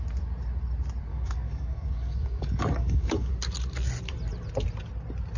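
Two sharp clicks about three seconds in, half a second apart, typical of a pickup truck's rear door latch and handle being worked as the door is opened, over a steady low rumble.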